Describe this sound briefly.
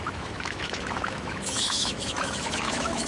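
Hot-spring water trickling and splashing steadily.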